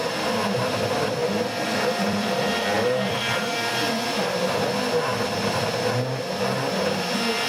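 Hitachi router spindle on a home-built Joe's 2006 CNC machine running steadily while its V-bit carves into wood, with a high steady whine. Under it, the stepper motors driving the axes give a lower whine that rises and falls in pitch as the cutter changes direction.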